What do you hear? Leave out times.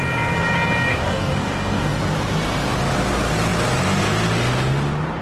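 Grade-crossing warning bell ringing steadily while a train rumbles past.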